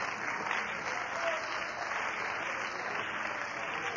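Audience applauding, an even, steady clapping throughout.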